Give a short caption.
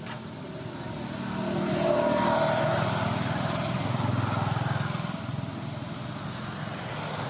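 Motor vehicle engine passing by.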